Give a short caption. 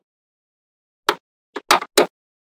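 Small magnetic balls snapping together with sharp clicks as strips of balls are pressed onto a wall of balls. The clicks come in quick pairs and clusters.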